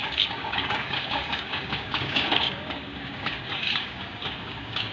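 Painted steel folding gate being pushed along on its greased wheels: a steady rolling rumble with light rattling clicks.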